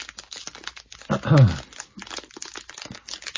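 Hockey card pack wrapper crinkling and tearing as it is pulled open by hand, a dense run of small crackles throughout. A short burst of voice about a second in.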